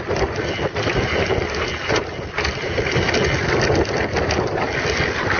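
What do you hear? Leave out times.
Wind rushing over the microphone of a camera mounted on a mountain bike's front fork, mixed with tyre noise and rattling from riding fast over rough ground. It is steady and loud, dipping briefly a few times.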